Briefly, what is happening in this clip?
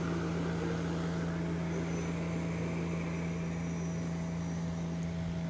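Large multirotor agricultural spray drone hovering low, its propellers giving a steady, even hum over the rush of their downwash, which is blowing rainwater off the lodged rice to dry it.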